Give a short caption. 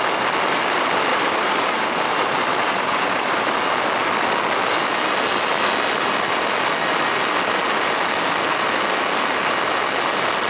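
Weedhopper ultralight's two-stroke engine and propeller droning steadily in flight, mixed with wind rushing past the open cockpit.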